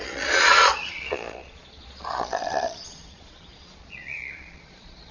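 Chickens calling: a loud call about a second long at the start, a shorter one around two seconds in, then faint bird chirps over a low outdoor background.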